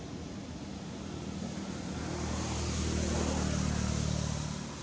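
A motor vehicle driving past: its engine hum and road noise swell from about two seconds in, peak near four seconds, then fade away.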